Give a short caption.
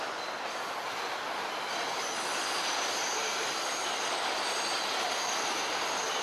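Elevated subway train running along the el tracks. The steel wheels give a high, thin squeal on the rails over a steady rumble.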